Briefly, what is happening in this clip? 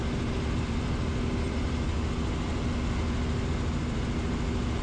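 Helicopter in cruising flight heard from inside the cabin: a loud, steady drone of engine and main rotor with a low rumble.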